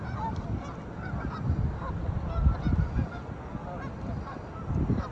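A flock of Canada geese honking, with many short calls scattered and overlapping.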